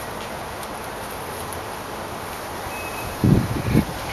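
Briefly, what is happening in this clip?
Steady outdoor background noise.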